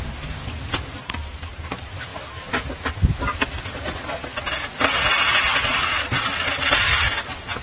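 A flat stone block rubbed across a steel plate coated with red marking paint, with scattered light clicks and knocks and a steady gritty hiss for about two seconds past the middle. The rubbing marks the plate's high spots for scraping it flat.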